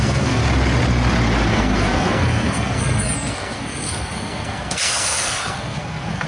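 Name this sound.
garbage truck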